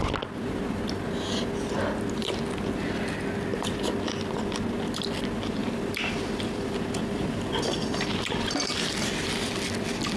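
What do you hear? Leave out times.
Close-up eating sounds of giant tiger prawns: biting and chewing, with irregular sharp crackling clicks as the shells are torn apart by hand. A steady hum runs underneath.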